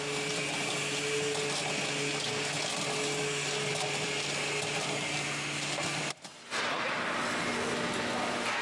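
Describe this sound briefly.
Slat belt conveyor running: a steady gearmotor hum with light clicking and rattling as the slats travel over the track.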